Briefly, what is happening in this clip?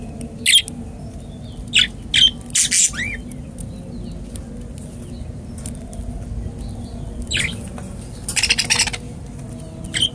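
Budgerigars chattering in loud raspy warbling bursts, with short sharp chirps in between.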